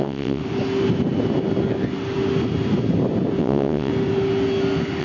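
Alstom WAG-12B twin-section electric freight locomotive standing with its cooling blowers and auxiliary machinery running: a steady, loud whir carrying a constant hum-like tone.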